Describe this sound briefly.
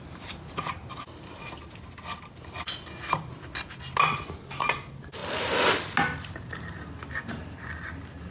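Metal clinks and clanks of a wrench, bolts and an engine-mount bracket being fitted to the side of a 5.3 Vortec V8 engine block: scattered sharp clicks with quiet gaps.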